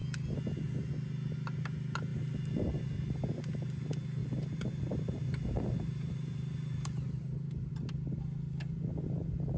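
An engine running steadily with a low, even drone, and light metallic clicks and knocks as a heavy socket is handled and fitted.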